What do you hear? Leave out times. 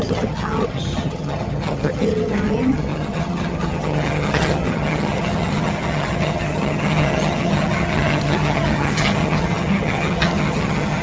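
Indistinct voices over steady store background noise, with a few sharp clicks and rustles from handbags being handled.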